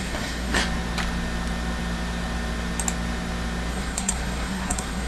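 About half a dozen scattered clicks from working a computer, over a low steady hum.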